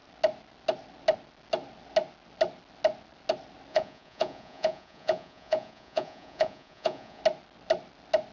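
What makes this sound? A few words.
agitation stick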